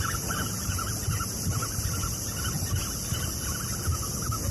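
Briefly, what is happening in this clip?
Steady, high-pitched drone of an insect chorus.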